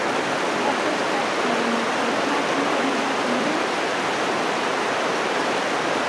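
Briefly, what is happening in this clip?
Fast-flowing mountain river rushing over rocks and rapids: a loud, steady, even roar of water.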